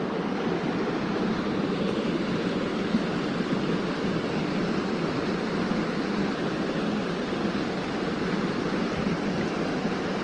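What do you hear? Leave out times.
Fast mountain creek rushing over rocks.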